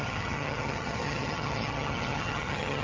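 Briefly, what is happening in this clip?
Diesel tractor engines running steadily under heavy load during a tractor tug-of-war, heard in several takes that cut off abruptly.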